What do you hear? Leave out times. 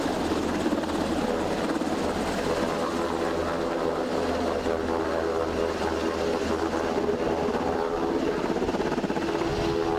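Sikorsky Black Hawk helicopters running, a steady noise of rotor blades and turbine engines as they lift off and fly.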